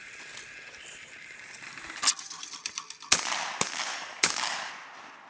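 Shotgun fired three times in quick succession, about half a second apart, at clay targets, each shot with a trailing echo. A lighter, sharp snap comes about a second before the first shot.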